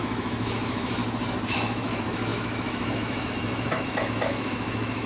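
Steady low hum of a running machine in the shop, with a few light metallic clicks from hand tools working under the car about one and a half seconds in and again near the end.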